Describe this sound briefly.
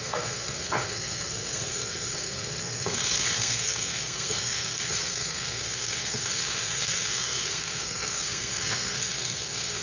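Mushrooms and okra sizzling in a hot pan while a wooden spatula stirs and scrapes them, with a few light knocks of the spatula against the pan.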